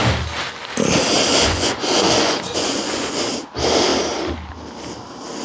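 Steel parallette handle tube being slid and pushed into its base sleeve: bursts of metal-on-metal scraping and knocking, starting with a sudden knock about half a second in.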